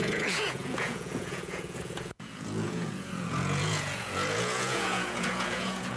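Small mini motorbike engine running and revving up and down as it is ridden along a dirt track. The sound drops out suddenly for an instant about two seconds in, then the engine revs rise to their highest about four and a half seconds in.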